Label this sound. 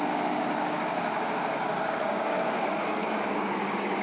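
backhoe loader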